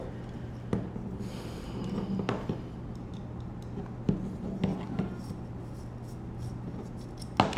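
Scattered light clicks and taps of a carbon-fibre drone frame and a small screw being handled as its arms are folded, over a low steady hum.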